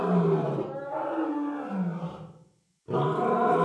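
A man's voice roaring and growling like a wild beast, in long drawn-out cries with a short silence just before the last one.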